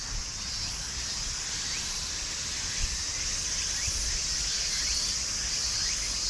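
Steady, high-pitched chorus of insects, with wind rumbling on the microphone and one brief bump about two and a half seconds in.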